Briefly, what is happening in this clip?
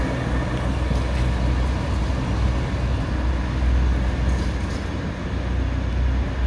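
Croatian Railways diesel multiple unit pulling out of the station.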